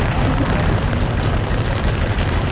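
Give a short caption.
Steady rain hiss on a wet street with vehicle engines running in traffic.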